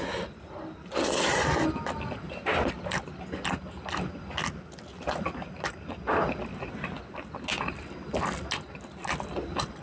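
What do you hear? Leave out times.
Close-miked eating sounds of a person chewing pork fry and rice: a steady run of irregular wet mouth clicks and smacks, with louder clusters now and then.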